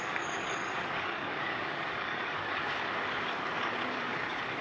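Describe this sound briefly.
Peterbilt dump truck's diesel engine running steadily as it unloads a load of soil.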